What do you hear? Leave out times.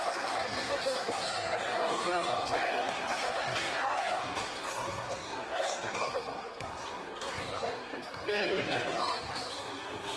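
Live basketball game sound in a large gym: the ball bouncing on the hardwood court, sneakers squeaking, and players and crowd shouting, echoing in the hall.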